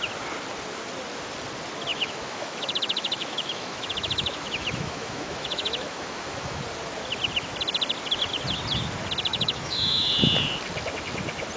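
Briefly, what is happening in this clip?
Small birds chirping outdoors: many short, fast, high trills in quick bursts.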